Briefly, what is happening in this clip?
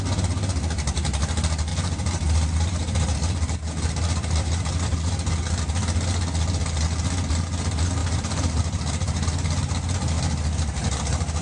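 Willys coupe drag car's engine idling as it creeps along, a steady low rumble with no break.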